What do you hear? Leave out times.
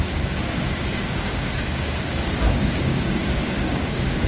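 Steady rain falling on a wet paved court and plantings, an even hiss throughout.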